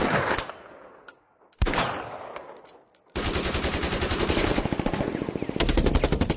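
A few single sharp bangs, each dying away, then a rapid, even rattle of bangs, about ten a second, like automatic gunfire, which stops abruptly near the end.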